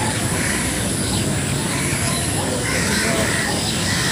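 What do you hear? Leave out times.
Birds calling: scattered short rising chirps and a few lower calls over a steady outdoor background hiss.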